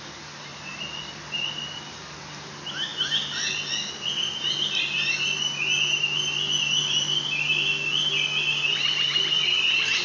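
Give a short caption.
Axial SCX10 Honcho radio-controlled crawler driving through a shallow stream. Its electric motor gives a high whine that starts and stops with the throttle and grows louder as the truck comes near.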